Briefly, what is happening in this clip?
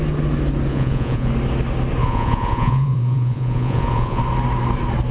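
Genesis Coupe's 3.8-litre V6 heard from inside the cabin, its pitch climbing slightly under throttle.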